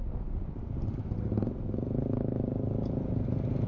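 Riding on a Honda scooter in traffic: wind rumble on the microphone over a steady motorcycle engine hum, the engine tone coming through more clearly about one and a half seconds in.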